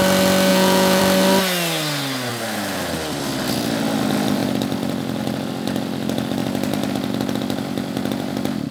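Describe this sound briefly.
Maruyama MB326SB brush cutter engine running.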